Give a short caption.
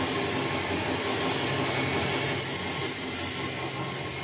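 Stainless steel rotary lobe pump running, driven by its electric motor.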